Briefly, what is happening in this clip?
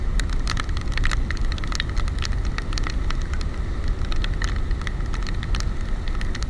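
Wind buffeting the microphone of a camera on a moving motorcycle, with raindrops ticking against the camera and faint engine and road noise underneath.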